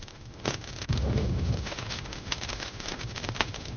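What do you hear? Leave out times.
Bonfire of dry twigs and brushwood crackling and popping densely and without pause, over a steady hiss.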